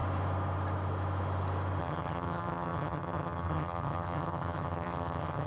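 Fire apparatus engine running steadily at the fireground, a continuous low drone under an even hiss.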